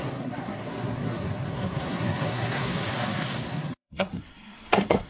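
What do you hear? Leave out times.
Waves surging and breaking over a boulder shoreline, with wind on the microphone.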